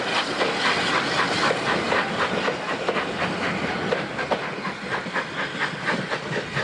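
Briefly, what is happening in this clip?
SR U class 2-6-0 steam locomotive pulling away with its train, a steady rhythmic exhaust beat over the hiss of steam. The beat grows a little fainter as it draws away.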